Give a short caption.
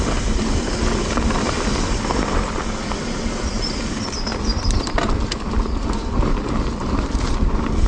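Mountain bike being ridden along a dirt trail, heard on a GoPro: a steady rumble of wind buffeting the microphone and tyres on the ground, with scattered clicks and rattles from the bike.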